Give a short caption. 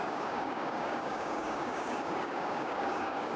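Moscow Metro Ezh-3/Em-508T (81-710/712/508T) train running at speed between stations, heard from inside the car: a loud, steady running noise with a steady whine.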